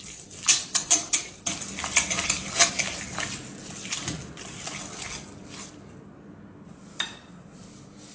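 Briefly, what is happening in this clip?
Kitchen utensils clinking and scraping against dishes while batter is mixed.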